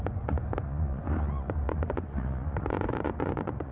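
Aerial fireworks going off overhead in a rapid, irregular string of sharp bangs and crackles, over a steady low rumble.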